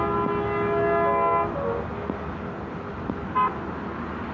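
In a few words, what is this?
train horn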